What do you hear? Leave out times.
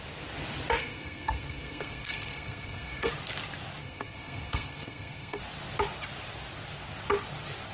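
A metal blade chopping into a split log to hollow it out for a trough.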